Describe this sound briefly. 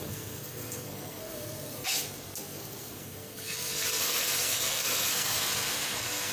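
Grated potato shreds deep-frying in hot oil in an iron kadai, a steady sizzle, with a handful of sharp metal clinks as the wire skimmer knocks against the pan.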